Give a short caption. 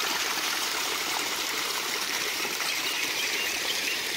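Water trickling steadily in a thin stream, with a few faint high chirps now and then.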